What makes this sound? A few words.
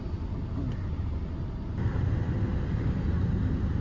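vehicle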